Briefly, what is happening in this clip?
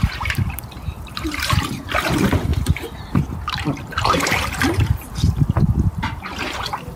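Shallow water in an inflatable paddling pool splashing and sloshing in irregular surges as a child wades through it.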